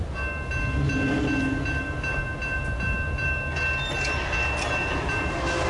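Railroad grade-crossing warning bell starting to ring about half a second in, a steady series of high metallic dings: the crossing activating for an approaching train. The level swells near the end as the gate arms begin to lower.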